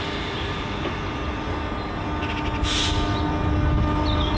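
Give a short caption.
Class 319 electric multiple unit running into the platform: a steady low rumble of wheels on rail, broken by several short harsh bursts.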